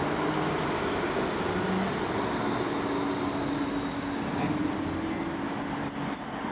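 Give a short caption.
Melbourne trams moving over curved track.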